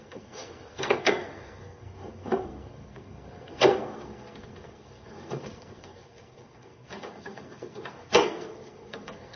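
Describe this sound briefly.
Irregular metal knocks and clicks, about ten of them, as the rebuilt variable speed drive pulley and its belt are worked by hand onto the shaft of a riding mower.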